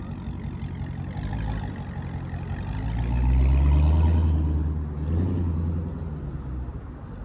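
A motor vehicle's engine rising in pitch and swelling to its loudest about three and a half seconds in, then falling away, over steady road noise.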